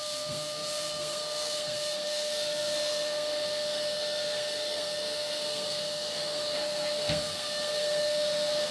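An electric motor runs with a steady high hum, then winds down in a falling pitch near the end as it is switched off. There is a single knock shortly before the end.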